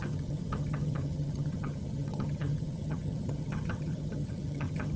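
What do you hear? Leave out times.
A marker pen writing on a glass lightboard.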